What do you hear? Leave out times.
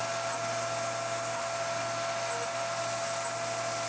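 CNC milling machine spindle running steadily while a small end mill cuts 3D lightening panels into a 1911 pistol slide.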